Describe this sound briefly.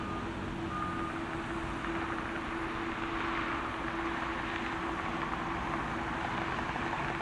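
Jet airliner engines running at taxi power, a steady rumble with a held low whine.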